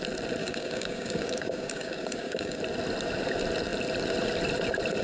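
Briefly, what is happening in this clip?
Underwater ambience picked up by a submerged camera: a steady muffled watery hiss with scattered small clicks and crackles.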